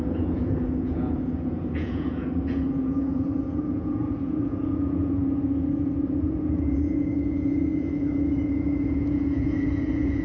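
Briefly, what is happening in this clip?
Bombardier Flexity Outlook tram's electrical equipment giving a steady low hum over a rumble.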